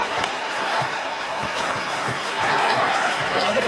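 Basketball dribbled on the hardwood court: a few sharp bounces over the steady noise of the arena crowd.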